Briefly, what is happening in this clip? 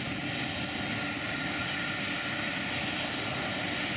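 Jet airliner engines running at taxi power.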